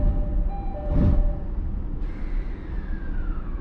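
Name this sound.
train door chime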